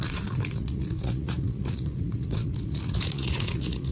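Small clear plastic bag of plastic snap parts crinkling and rustling in the hands as pieces are picked out of it, a soft run of irregular crackles.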